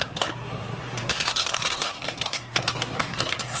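Plastic wrapping crinkling and crackling as it is peeled off an L.O.L. Surprise ball: a quick run of small clicks and rustles, busiest in the middle.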